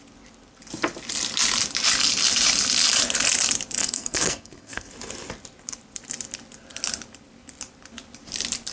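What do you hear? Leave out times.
Candy packaging crinkling as it is handled.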